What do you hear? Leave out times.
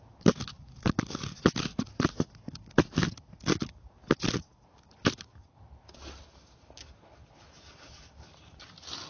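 Handling noise from a camera being held and set down.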